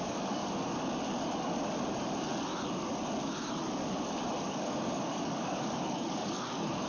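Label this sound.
chile roaster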